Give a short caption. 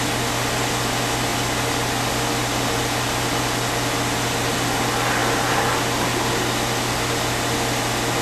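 Steady electrical hum with an even hiss, as from running mains-powered equipment.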